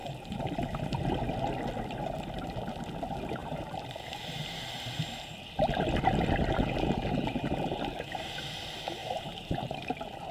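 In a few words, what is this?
scuba bubbles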